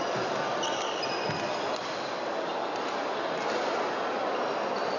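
Echoing badminton hall din: sneakers squeak in short chirps on the wooden court, with a sharp racket-on-shuttlecock hit about two seconds in.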